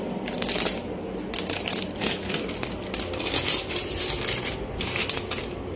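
Plastic food packet crinkling as it is handled, in several short rustling flurries.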